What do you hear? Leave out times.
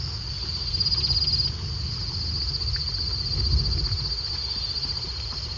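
Steady high-pitched chorus of night insects, shifting slightly in pitch now and then, over a constant low rumble.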